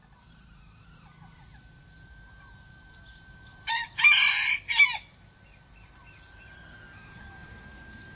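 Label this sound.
rooster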